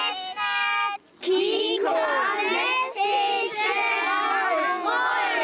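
A group of young kindergarten children shouting a team cheer together, with one long held call about half a second in. After a brief break, another group of children starts its own loud cheer in unison.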